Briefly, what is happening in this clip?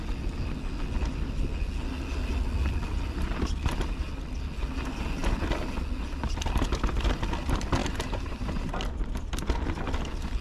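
Full-suspension mountain bike riding fast downhill on a dirt trail: wind buffets the camera microphone, the tyres rumble over the ground, and the bike rattles with frequent clicks and knocks over roots and rocks.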